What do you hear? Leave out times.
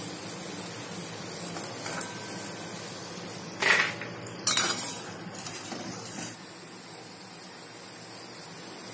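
Pieces of dough deep-frying in hot oil in a metal kadhai with a steady sizzle, while a metal slotted ladle stirs them and clinks and knocks against the pan now and then.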